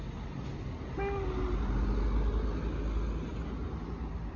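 A road vehicle passing: a low engine and tyre rumble that swells about a second in, peaks near the middle and fades. As the rumble begins, a short steady-pitched tone sounds once.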